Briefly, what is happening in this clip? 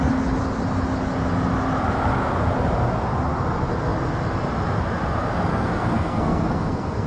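Street traffic: cars passing one after another on the road alongside, in slow swells.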